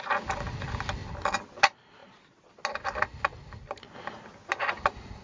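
Small metal parts clicking and scraping as screws and washers are fitted by hand into a metal 3D-printer block: a run of sharp clicks, the loudest about two seconds in, a short pause, then more clicks.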